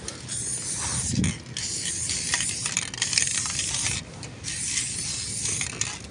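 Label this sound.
spray paint can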